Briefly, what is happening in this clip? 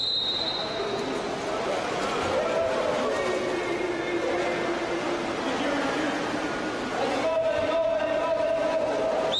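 Referee's whistle sounding three short blasts.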